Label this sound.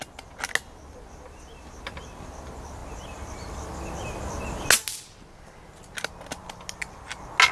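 air rifle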